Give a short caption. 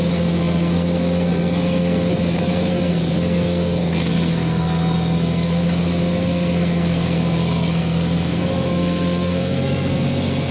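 Kioti CK4010 compact tractor's diesel engine running steadily as the tractor drives slowly past through snow.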